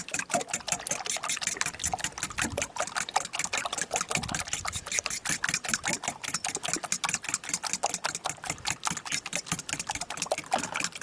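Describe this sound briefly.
Metal fork beating raw eggs in a stainless steel bowl.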